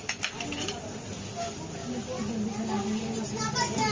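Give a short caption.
Hand mixing a soft potato and cornflour dough in a plastic bowl, with soft squishing and scraping and a few light knocks.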